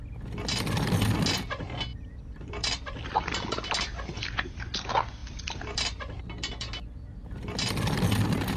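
The small electric motor of a miniature cement mixer stops humming just as its switch is flipped, then scattered light clinks and knocks as the toy drum is tipped and wet cement is poured into a toy metal wheelbarrow.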